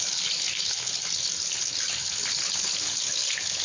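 Hot ghee sizzling steadily with small crackles around egg-coated mutton nargisi koftas shallow-frying in a pan.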